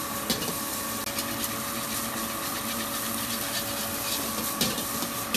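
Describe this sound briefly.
Egg fried rice frying in a carbon-steel wok: sizzling, with a metal spatula scraping and knocking against the wok over a steady machine hum.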